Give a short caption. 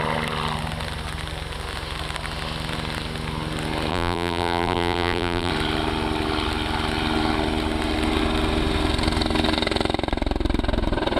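Aérospatiale AS 350 Ecureuil single-turbine helicopter flying low with a bucket slung on a long line: continuous rotor and turbine sound.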